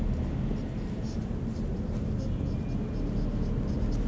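Marker pen writing on a whiteboard: a series of faint, short strokes as letters are written.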